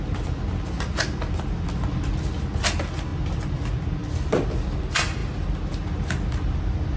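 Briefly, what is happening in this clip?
Playing cards being dealt and handled on a straw floor mat: sharp card snaps and slaps.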